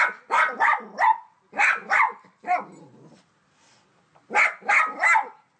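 Dog barking, about seven sharp barks in quick succession, a pause of over a second, then another run of about seven.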